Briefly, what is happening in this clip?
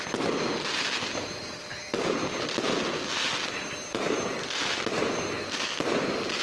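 Aerial fireworks going off one after another.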